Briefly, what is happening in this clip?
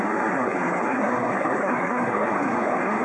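DR Class 23.10 steam locomotive standing in steam, giving a steady hiss with faint steady whining tones through it.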